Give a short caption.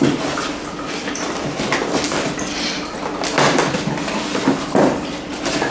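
A cardboard box being handled and turned over on a table.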